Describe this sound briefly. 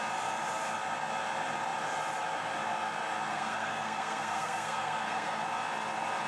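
Bench belt sander running steadily, with a few brief scuffs as split bamboo strips are pressed against the belt to sand the internodal dams.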